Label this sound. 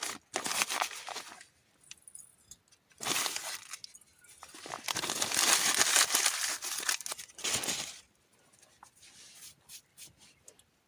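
newspaper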